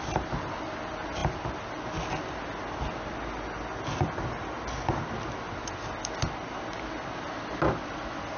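Seasoned steaks sizzling in oil in a frying pan, with scattered clicks and scrapes of a spatula against the pan as it cuts through the meat. The sharpest knock comes about seven and a half seconds in.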